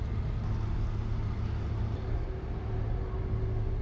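Steady low rumble of ship engines running, with a faint steady hum over it.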